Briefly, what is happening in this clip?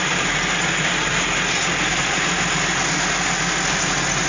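Massey Ferguson 3065 tractor's diesel engine running steadily as the tractor drives through the field, heard from the driver's seat.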